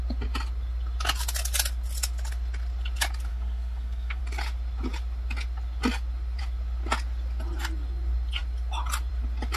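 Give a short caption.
Close-miked eating sounds.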